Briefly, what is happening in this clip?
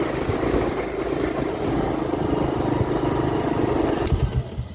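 Continuous rumble of a moving vehicle heard from on board along a rough dirt road: engine and road noise that rises and falls unevenly.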